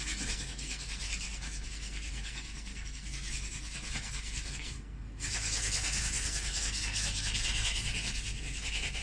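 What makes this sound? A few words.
charcoal drawing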